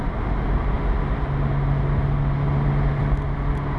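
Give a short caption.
Porsche 987 Boxster S flat-six engine droning steadily in the cabin while driving, over road and tyre noise. The engine note fades out a couple of times.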